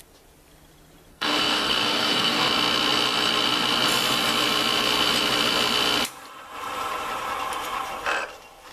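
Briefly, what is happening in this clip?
Scattered small clicks and handling knocks.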